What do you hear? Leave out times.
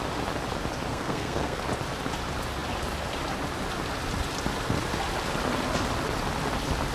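Heavy rain falling steadily, drumming on an umbrella overhead and splashing on wet paving.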